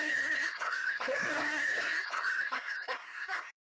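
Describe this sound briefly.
A very loud, distorted scream-like sound held on one pitch.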